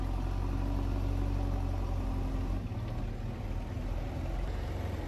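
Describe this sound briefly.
Heavy diesel engine running under working load.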